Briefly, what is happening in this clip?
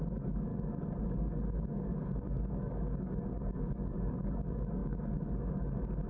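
Steady, muffled rumble of wind and tyre-on-asphalt vibration picked up by a camera mounted on a moving bicycle, unchanging throughout.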